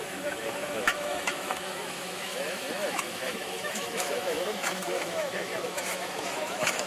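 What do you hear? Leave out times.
Several shovels scraping into and tossing dry, stony soil, with irregular sharp clicks and scrapes of the blades and a crowd talking behind.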